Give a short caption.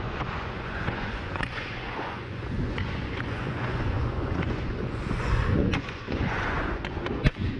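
Ice-hockey skates carving and scraping across rink ice, with frequent sharp clacks of sticks and puck and thuds along the boards during play.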